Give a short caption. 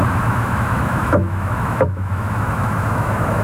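Steady rumble of road traffic with a low engine hum that shifts in pitch now and then.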